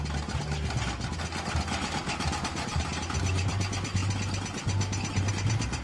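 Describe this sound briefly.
A row of Hyundai crawler excavators with hydraulic breakers hammering rock together, making a dense, rapid, overlapping clatter over the running engines.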